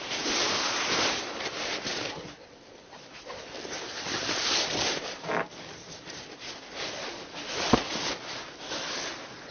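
Nylon kayak skin rustling and crinkling as it is pulled and smoothed over a skin-on-frame kayak frame, in uneven spells, with one sharp tap about seven and a half seconds in.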